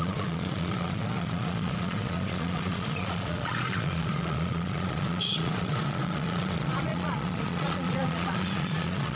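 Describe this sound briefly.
A steady low rumble, like engines or road traffic, runs throughout with indistinct voices of people talking under it.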